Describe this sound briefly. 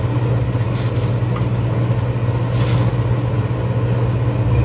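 Soft, wet squishing and scattered light clicks of raw beef intestine being worked along a thin stick as it is turned inside out.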